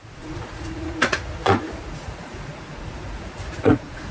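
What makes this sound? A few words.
cordless drill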